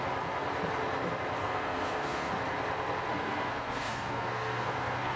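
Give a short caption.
Diesel engine of an M977 HEMTT 8x8 truck running as the truck manoeuvres.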